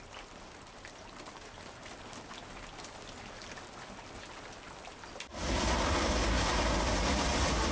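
Light rain falling and dripping off a canopy edge, with scattered drop ticks. About five and a half seconds in, a much louder steady rushing noise cuts in abruptly.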